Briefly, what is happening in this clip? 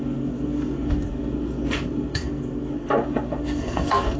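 Wooden spoon knocking against a stainless steel saucepan a few times as dry vermicelli goes into hot oil and butter.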